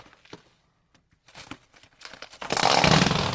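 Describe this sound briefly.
Clear plastic stretch wrap being torn and peeled off a cardboard box, crinkling in irregular bursts of small crackles.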